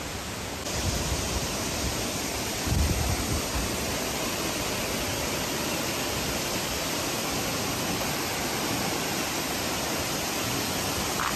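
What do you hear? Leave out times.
Steady, even rush of a tall waterfall pouring into its pool, a dense hiss of falling water.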